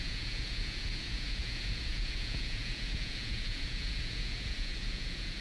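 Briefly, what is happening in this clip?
Steady rush of water from a gorge creek and its small waterfalls, with wind buffeting the microphone as an uneven low rumble.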